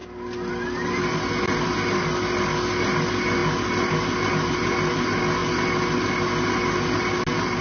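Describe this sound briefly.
KitchenAid Professional 6000 HD stand mixer running with its wire whip, churning cream that has just begun to break into butter.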